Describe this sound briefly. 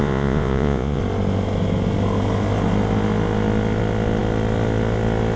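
Motorcycle engine running steadily while riding, its pitch shifting slightly up and down with the throttle.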